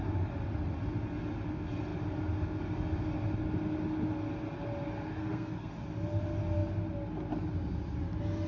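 Komatsu PC200 hydraulic excavator working: its diesel engine runs under load with a steady hydraulic whine as it digs and lifts a bucket of soil. The engine's low drone grows louder about six seconds in.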